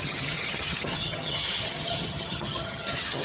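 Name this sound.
handling noise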